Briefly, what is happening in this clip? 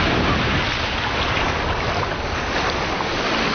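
Gulf of Mexico surf breaking and washing around the shallows, swelling and easing as the waves come in, with wind rumbling on the microphone.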